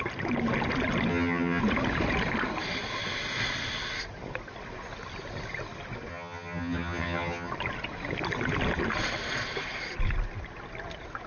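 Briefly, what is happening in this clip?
Scuba diver breathing underwater through a regulator.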